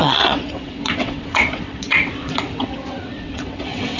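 Small flat spoon scraping and tapping inside a paper ice cream cup as ice cream is scooped, giving sharp clicks about twice a second. A brief, louder noisy sound comes right at the start.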